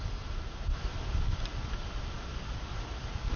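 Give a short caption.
Wind buffeting the microphone in loud gusts of low rumble, with a few handling knocks and rustles.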